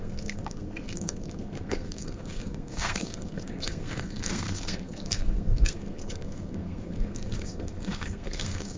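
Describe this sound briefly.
Close-miked wet chewing and lip-smacking of handfuls of rice mixed with soft mashed brinjal bhorta, a dense run of small mouth clicks.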